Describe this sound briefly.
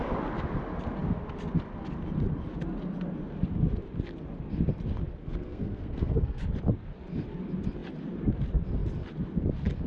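Wind buffeting the microphone of a walking person's action camera, with footsteps on the pavement.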